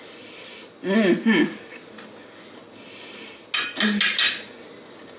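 Cutlery clinking against a dinner plate in a few quick, sharp clinks about four seconds in. About a second in there is a closed-mouth 'mmm' hum of enjoyment while chewing.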